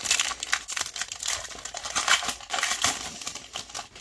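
Foil wrapper of a 2020 Bowman baseball card pack crinkling and crackling as it is handled and opened, a dense run of small irregular crackles.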